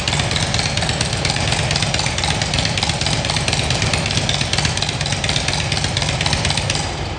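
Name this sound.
motorcycle engine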